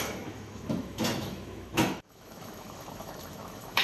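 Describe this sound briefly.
Fish curry simmering in a clay pot, a steady low bubbling.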